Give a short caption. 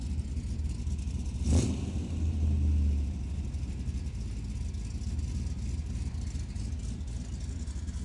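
1979 Chevrolet Corvette's L82 350 V8 with Hooker headers, running with a deep exhaust rumble and revved several times.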